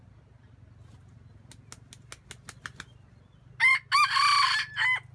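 A red junglefowl rooster beats its wings in a quick run of about seven sharp claps, then gives one short crow of about a second and a half, broken into a few parts.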